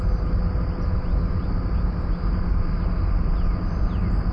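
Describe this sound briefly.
Outdoor ambience: insects droning steadily at a high pitch.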